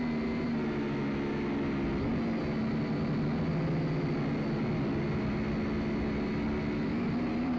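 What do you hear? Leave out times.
A drone's electric motors and propellers buzzing loudly, heard through the drone's own onboard camera. Several pitched tones waver up and down as the motors change speed.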